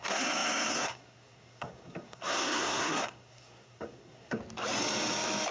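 A power drill with a T20 Torx bit runs in three short bursts of about a second each, with a steady motor whine, backing screws out of a dehumidifier's sheet-metal cabinet.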